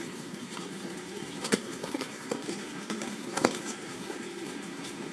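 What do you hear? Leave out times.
A Carolina Dog gnawing on a bone: faint, irregular clicks and scrapes of teeth on the bone.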